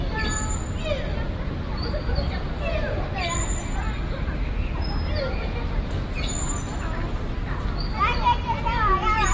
德安公園, Taipei City - in the Park
Children's play area, Birds sound, traffic sound, Swing, .
Taipei City, Taiwan